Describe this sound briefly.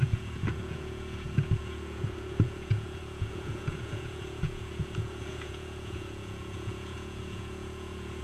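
Youth ATV's small engine running steadily under way on a rough dirt trail, mixed with frequent thumps and rattles from the quad jolting over bumps.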